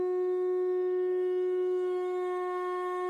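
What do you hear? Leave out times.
One long, loud note from a blown horn.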